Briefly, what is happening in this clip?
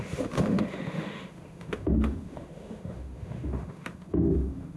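Handling of a hardcover picture book: soft rustling and shuffling as it is held up and its pages are shown.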